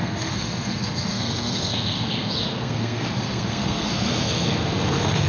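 Outdoor background noise: a steady low rumble, with a few brief high chirps about one and a half to two and a half seconds in.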